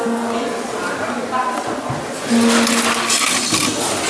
hjärta to hjärta, huge 2nd hand boutique
Linköping, Sweden